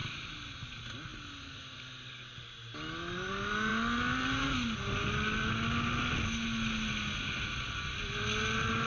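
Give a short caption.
Kawasaki ZRX1200 inline-four motorcycle engine, heard from the rider's seat, revving up and dropping back over and over as the bike accelerates out of bends, shifts gear and rolls off.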